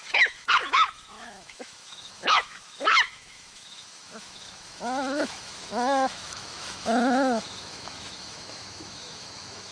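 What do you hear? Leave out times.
Small dogs yapping in play-fighting.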